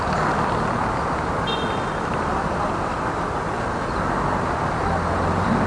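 Steady low outdoor rumble of distant traffic, with a brief high chirp about two seconds in.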